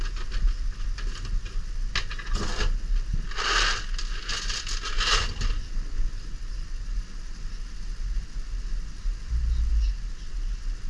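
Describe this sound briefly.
Rustling and crinkling of something being handled.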